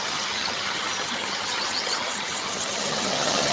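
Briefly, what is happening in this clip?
Small forest brook running: for the first stretch a soft, even trickle with faint rapid high ticking above it.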